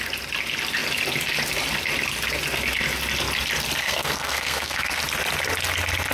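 Whole fish deep-frying in hot vegetable oil in a cast-iron skillet: a dense, crackling sizzle of the oil bubbling around the fish.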